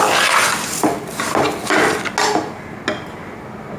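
A spatula stirring grated coconut and sugar in a metal pot: scraping and rustling with a few sharp knocks against the pot, then the stirring stops about halfway through.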